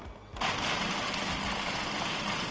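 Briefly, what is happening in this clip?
Food processor motor running at a steady pitch, chopping salted pretzels into fine crumbs.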